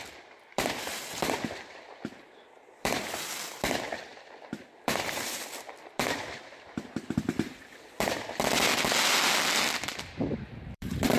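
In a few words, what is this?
fireworks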